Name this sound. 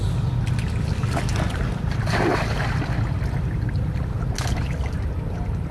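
water splashing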